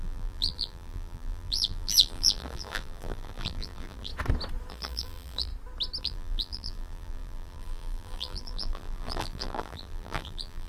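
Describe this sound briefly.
Baby chick peeping.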